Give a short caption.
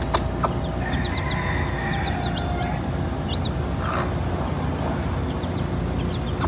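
A mother hen clucking in four short bouts, while her chicks keep up a constant high peeping. A steady low hum runs underneath.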